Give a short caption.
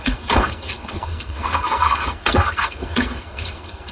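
Wooden spoon stirring a thick sauce in a stainless steel saucepan, knocking and scraping against the pan's side and bottom in irregular strokes, over a low steady hum.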